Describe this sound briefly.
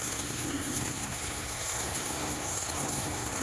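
Model 583 series train running around the track, its wheels making a rapid, faint clicking over the rail joints.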